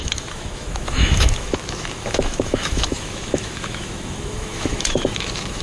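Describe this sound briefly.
Scattered clicks and knocks of tree-climbing hardware and rope being handled close to the helmet.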